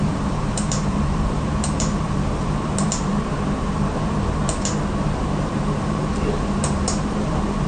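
Computer mouse clicking about six times, each click a quick double tick as the button goes down and up, over a faint steady low hum.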